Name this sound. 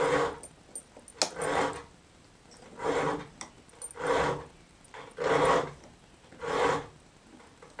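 hand plane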